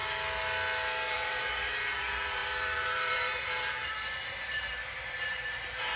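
MTH HO-scale GE ES44AC model locomotive's Proto-Sound 3.0 sound system sounding its diesel horn: one long blast of about four seconds, then a second blast starting near the end, over a low steady rumble.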